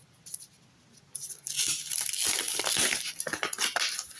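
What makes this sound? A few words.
foil wrapper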